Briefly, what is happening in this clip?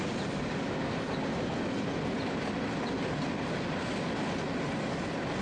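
Empty coal hopper cars of a freight train rolling steadily past, with continuous wheel-on-rail noise from the passing cars.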